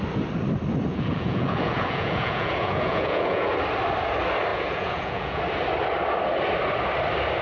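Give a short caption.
Boeing 767-300ER's jet engines on the landing rollout.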